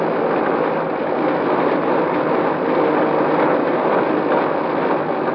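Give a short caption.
Electric ultralight's motor and propeller running steadily as it taxis over grass, heard from the cockpit.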